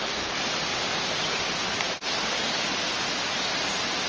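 Steady rushing outdoor noise, even and unbroken, with a brief dropout a little over two seconds in.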